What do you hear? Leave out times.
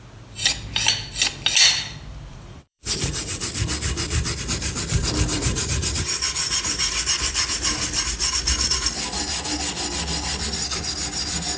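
Hand wire brush scrubbing loose surface rust off a rusty pipe wrench in rapid back-and-forth strokes.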